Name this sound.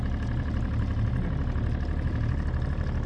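boat engine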